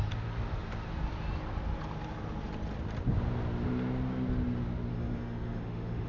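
Wind rumbling on the microphone of a moving bicycle, with scattered clicks and rattles. About three and a half seconds in there is a sharp knock, then a steady engine hum from a motor vehicle close by for about three seconds.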